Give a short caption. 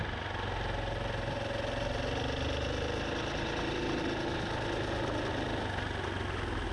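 Off-road motorcycle engine running.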